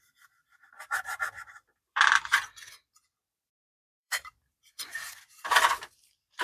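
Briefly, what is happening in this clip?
Scouring pad scrubbing a thin sheet-metal engine heat shield in short bursts of rubbing, separated by silent pauses, with a few sharp clicks of the part against metal.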